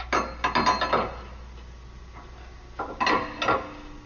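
Metal clinks and knocks as the assembled Salisbury differential carrier, with its bearings and shims, is worked into the spread axle housing: a quick cluster of sharp, ringing clinks near the start and another about three seconds in.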